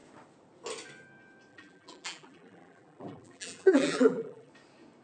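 A few separate clinks and knocks of small hard objects being handled, the loudest cluster about three and a half seconds in.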